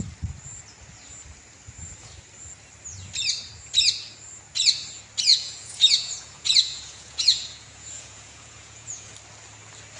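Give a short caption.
A bird calling.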